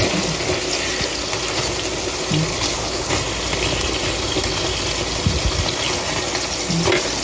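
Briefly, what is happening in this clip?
Beef burger patties sizzling steadily in oil on an electric griddle, with a few light clicks and scrapes of a slotted spatula pressing and turning them.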